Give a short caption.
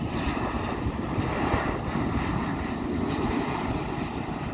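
Boeing 737-700's CFM56-7B jet engines passing low on landing approach.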